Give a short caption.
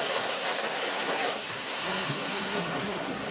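LX-ZY-330 automatic circular-saw pipe cutting machine running.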